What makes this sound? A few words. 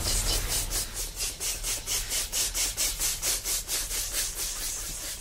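scraping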